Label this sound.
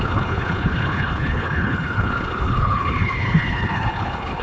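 siren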